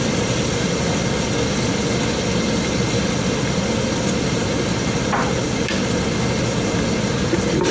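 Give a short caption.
Bacon frying in a covered wok: a steady sizzling hiss with scattered sharp pops of spitting fat.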